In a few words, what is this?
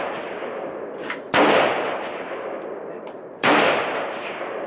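rifle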